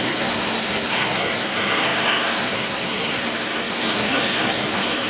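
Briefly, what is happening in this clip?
Steady factory-floor machinery noise: an even, loud hiss with a faint high whine, swelling briefly a couple of times.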